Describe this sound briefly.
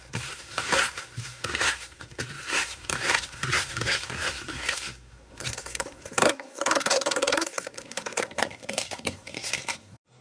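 Hands kneading and pulling apart fluffy slime, a dense run of soft crackling and tearing sounds.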